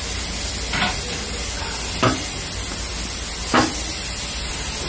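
Sharp metal clanks from coupling a steam locomotive to its coaches: a faint one about a second in, then two loud ones about a second and a half apart, over a steady hiss.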